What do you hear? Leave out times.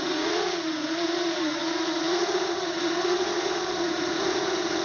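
ZMR250 racing quadcopter's four DYS BE1806 2300KV brushless motors spinning 5-inch bullnose props. They run as a loud, steady buzzing whine whose pitch wavers up and down constantly with the throttle.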